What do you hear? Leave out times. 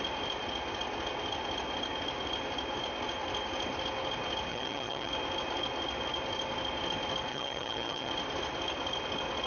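Heritage British Rail diesel train engine running steadily, an even rapid pulsing with a constant high whine over it and no change in speed or pitch.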